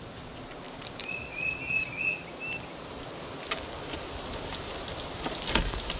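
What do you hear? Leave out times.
Gray squirrel's claws and paws tapping and scratching on a wooden table among scattered seeds as it feeds, in scattered light clicks.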